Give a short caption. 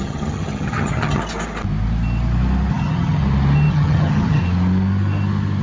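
Heavy diesel earthmoving machinery working.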